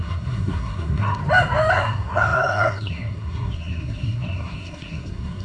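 A rooster crowing once, a drawn-out call of about two seconds that ends in a falling note, followed by a run of five or six short high chirps.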